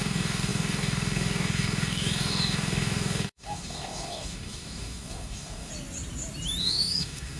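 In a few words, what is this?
engine, birds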